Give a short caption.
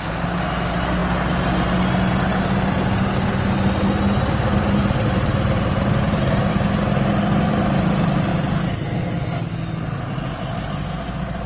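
Scania R580 tractor unit's V8 diesel engine running as the truck drives past over a rough, muddy road.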